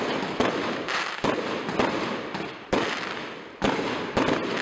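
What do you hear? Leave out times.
Hallmark 'Maximum Overdrive' firework barrage firing.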